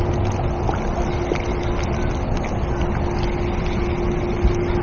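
Wind buffeting the microphone, with a faint steady hum under it and a few light clicks.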